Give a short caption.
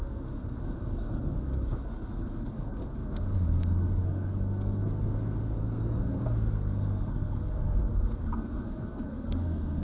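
BMW M240i's turbocharged 3.0-litre inline-six heard from inside the cabin over a steady road rumble, driving a slalom course.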